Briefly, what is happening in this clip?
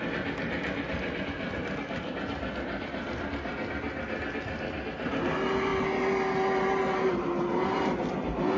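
Model trains running on the layout track: a steady rumble of wheels and motors on the rails.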